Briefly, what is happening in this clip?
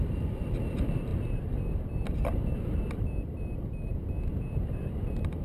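Wind buffeting a pole-mounted action camera's microphone during a paraglider flight: a steady low rumble, with a few faint clicks.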